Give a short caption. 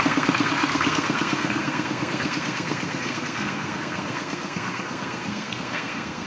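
A motor vehicle's engine running with a rapid, even pulse, gradually getting quieter.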